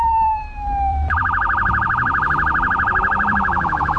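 Police siren recording played through a car's stereo speakers inside the cabin: a slow falling wail that switches about a second in to a fast warbling yelp.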